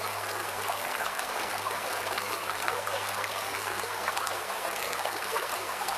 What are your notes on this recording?
The sound of water streams, Zoom H2n MS+XY